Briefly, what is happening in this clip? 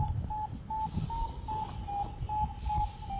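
Paragliding variometer beeping its climb tone.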